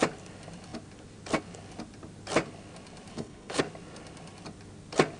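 Telephone hook switch on the desk set pressed down repeatedly: five sharp clicks about a second apart, jiggling the line after no answer.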